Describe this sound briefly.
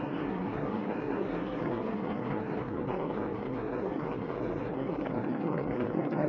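Steady rushing roar of the Space Shuttle's two solid rocket boosters and three main engines during ascent.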